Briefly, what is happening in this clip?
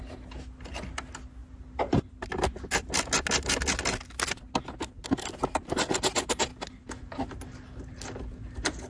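Small metallic clicks, taps and scrapes of a socket wrench, nuts and wire ring terminals as wires are fastened to a grounding bar and a fuse-box terminal under a car's hood.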